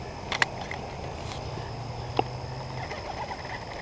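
A frog croaking with a low, drawn-out call, strongest around the middle, against a faint steady high tone. Two short sharp clicks cut in, one just over half a second in and one a little past two seconds.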